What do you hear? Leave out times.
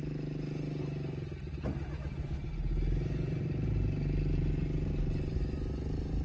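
Motor vehicle engine running steadily at crawling speed, a low drone that eases for a moment part way through.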